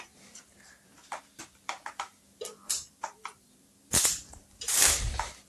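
Stick-welding electrode from a homemade welder struck against a steel plate to start an arc: scattered light ticks, then a sharp crack about four seconds in and a short crackling hiss about a second later.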